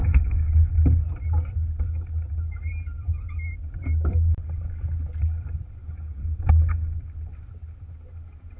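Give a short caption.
Wind buffeting the camera microphone and water rushing along the hull of an Alberg 30 sailboat heeled under sail.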